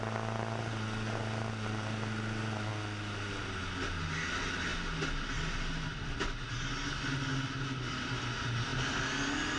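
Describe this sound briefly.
BMW 2002 ti's four-cylinder engine under hard acceleration, heard from inside the car.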